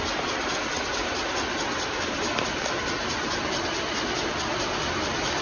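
Many ceiling fans running together: a steady, even rush of air from the spinning blades, with no distinct clicks or changes.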